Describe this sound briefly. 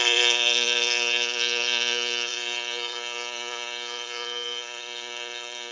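AC TIG welding arc on aluminium from a Miller Dynasty set at 120 amps with no pulse: a steady, even electrical buzz with no beat to it, from the constant current.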